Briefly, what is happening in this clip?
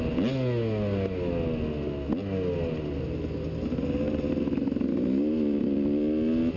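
KTM 200 EXC single-cylinder two-stroke engine on a supermoto, heard from onboard, pulling through the gears: its note climbs again and again and drops at each shift.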